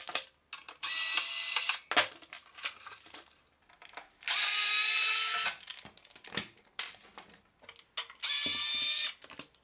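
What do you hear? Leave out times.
A power screwdriver backing screws out of an inverter welder's case.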